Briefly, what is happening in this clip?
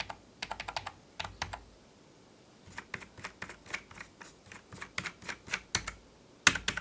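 Typing on a Corsair K70 MK2 Low Profile keyboard with Cherry MX Low Profile Speed linear switches, a sound test of the keys.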